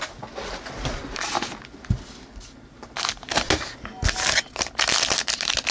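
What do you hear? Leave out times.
Trading-card box and foil card packs being handled and torn open: several bursts of tearing and crinkling.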